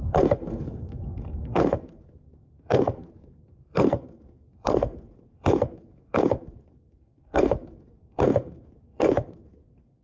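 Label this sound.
pistol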